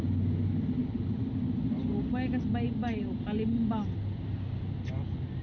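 Steady low engine drone and road noise of a moving road vehicle, heard from inside it. A voice talks briefly in the middle.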